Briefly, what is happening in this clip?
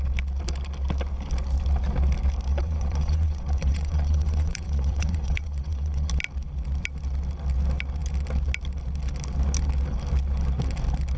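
2017 Fuji Jari 1.5 gravel bike ridden over a rough dirt trail, heard through a camera mounted on the bike: a heavy, steady rumble of tyres and frame vibration, with frequent sharp clicks and rattles from the bike as it goes over bumps.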